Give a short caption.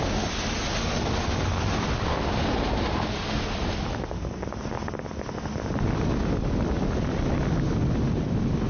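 Yamaha WaveRunner personal watercraft running at speed on the open sea: a steady engine drone under the rush of spray off the hull, with wind buffeting the microphone.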